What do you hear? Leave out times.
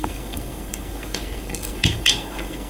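Close-up eating by hand: wet chewing and lip smacks, with fingers squishing rice into mutton curry, heard as sharp, irregular sticky clicks over a low steady hum.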